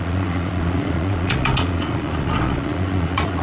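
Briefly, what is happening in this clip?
A few sharp, light clicks as hydraulic quick couplers and their plastic dust caps are handled and fitted onto the threaded fittings by hand. Under them runs a steady low hum.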